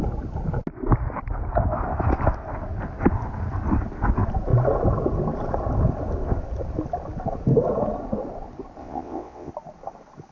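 Muffled underwater rumble and sloshing, heard through a camera's waterproof housing, with many small clicks and knocks from movement in the water. It dies down to a faint hiss about nine seconds in.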